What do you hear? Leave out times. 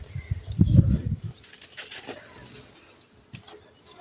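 Hands crushing dry sand-cement lumps and letting gritty sand pour through the fingers: irregular crunching and trickling with dull thumps.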